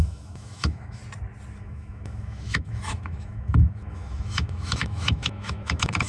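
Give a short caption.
Knife cutting a raw potato into slices and fries on a wooden cutting board.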